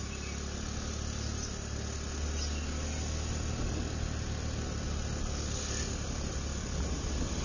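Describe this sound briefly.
Motorcycle running steadily while being ridden, with wind noise on the phone microphone.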